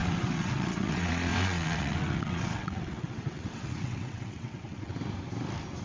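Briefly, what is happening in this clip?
Yamaha Mio Sporty scooter's single-cylinder four-stroke engine running during a test, a little noisy but judged still okay; its valves have too much clearance.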